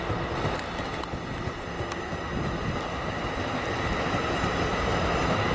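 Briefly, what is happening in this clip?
NJ Transit double-deck MultiLevel coaches rolling past, with wheels rumbling on the rails and a thin steady squeal.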